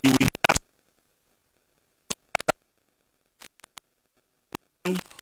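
A man's voice speaking a few words into a microphone, then pausing; the silent gap is broken by a few short, faint clicks before he speaks again near the end.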